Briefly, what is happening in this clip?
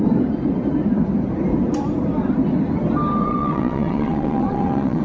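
Indian Railways WAP-7 electric locomotive and its coaches rolling slowly past along a platform, a steady low rumble of wheels and running gear.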